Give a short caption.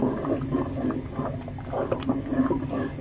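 A ladle stirring and mashing thick mutton haleem in a pot: irregular wet, sticky smacks and pops from the paste-like mixture as it is worked.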